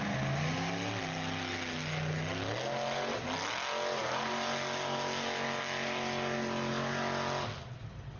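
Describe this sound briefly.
Mega truck racing engine running hard at high revs.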